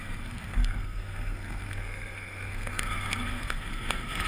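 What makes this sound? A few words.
snow sliding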